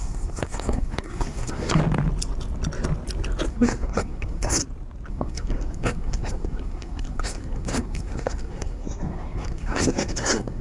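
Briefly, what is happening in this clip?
A person eating seafood close to the microphone: biting, chewing and crunching, with many short sharp clicks at irregular intervals.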